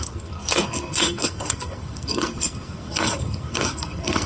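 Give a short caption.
Close-miked chewing and wet smacking as rice and dal are eaten by hand, with many short sharp clicks and the squish of food mixed on a steel plate.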